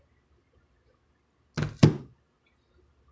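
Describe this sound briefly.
A plastic tub of dates set down on a table with a sharp double thunk.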